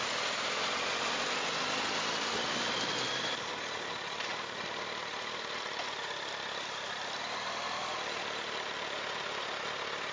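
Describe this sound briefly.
Motorcycle on the move, heard from an onboard camera: wind rush over the microphone with the engine note rising as the bike accelerates.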